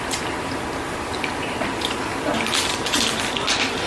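Close-miked chewing of sauced chicken: faint wet mouth clicks and squishes that come and go a few times.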